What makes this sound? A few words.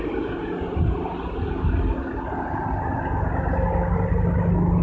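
car engine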